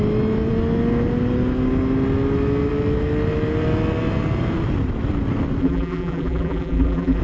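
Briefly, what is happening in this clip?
A 2015 Suzuki GSX-R1000's inline-four engine pulling under way.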